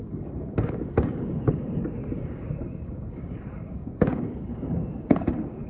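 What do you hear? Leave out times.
Aerial firework shells bursting in an irregular string of sharp bangs, with a continuous low rumble between them.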